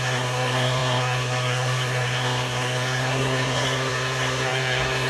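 Honda GX35 four-stroke single-cylinder outboard opened up to high throttle. The revs rise right at the start, then hold a steady note.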